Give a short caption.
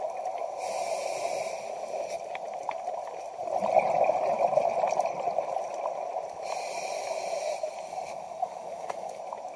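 Scuba regulator breathing underwater at a slow, even pace.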